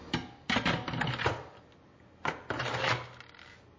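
Electric pressure cooker lid being set on and twisted shut, with metal clattering and scraping in two bursts: one starting just under half a second in and one about two and a half seconds in.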